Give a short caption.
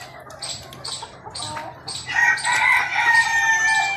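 Chickens in a cage calling again and again.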